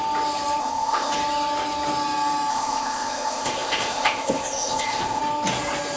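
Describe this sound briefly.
Hydraulic crane working a grab through lucerne bales: a steady multi-tone machine whine that shifts a little as the arm moves, with a few sharp knocks.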